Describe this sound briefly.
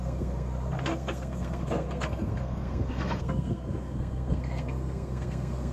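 Diesel engines of a JCB 3DX backhoe loader and a John Deere 5050D tractor running steadily, with scattered knocks and clatter of the backhoe bucket working soil.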